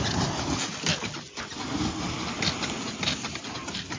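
Dry litter and bedding on the ground burning, with a rough continuous noise and irregular crackles and knocks, mixed with footsteps on dry ground.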